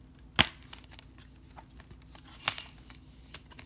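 A plastic Blu-ray case being handled and snapped open: a sharp click about half a second in, a second click about two-thirds of the way through, and lighter plastic clicks between.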